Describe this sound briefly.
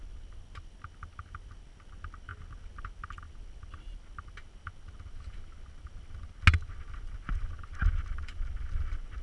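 Wind buffeting the microphone as a steady low rumble, with leaves and brush rustling and scraping.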